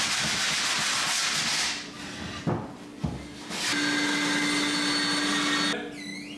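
Rapid rubbing strokes on wood, like sanding, for about two seconds. Then two sharp knocks and a steady hum lasting about two seconds.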